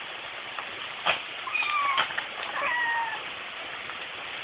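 Kittens mewing: a few short, high calls, each falling in pitch, with a couple of sharp taps among them.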